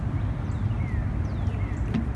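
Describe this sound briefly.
Outdoor ambience: a steady low rumble with faint, repeated high descending whistles and short chirps from birds, and a few light clicks.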